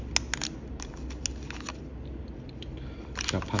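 Handling noise: a few light, sharp clicks and taps in the first second or so as small objects are moved about, over a steady low background hum.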